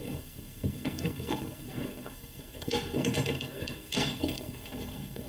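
Small clicks and rustles of a CPU cooler's fan cable being tucked in by hand against the cooler and motherboard, with one sharp click a little over three and a half seconds in.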